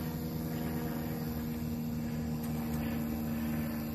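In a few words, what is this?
motor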